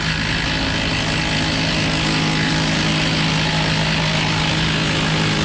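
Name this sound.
impact wrench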